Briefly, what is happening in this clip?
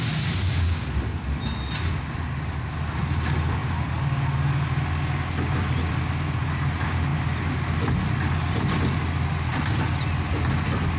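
Garbage truck's diesel engine fading as it pulls away.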